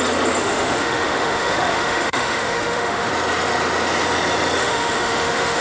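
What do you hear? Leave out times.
Diesel engines of a truck-mounted borewell drilling rig and its compressor truck running steadily, a constant loud hum and noise with no distinct hammer beats.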